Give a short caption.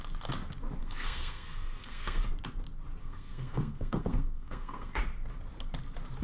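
A cardboard shipping case opened by hand: tape and flaps tearing and the cardboard rustling and scraping, with scattered sharp knocks as the metal card tins inside are handled and set down.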